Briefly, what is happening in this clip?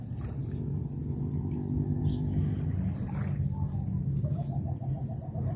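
A low steady motor hum.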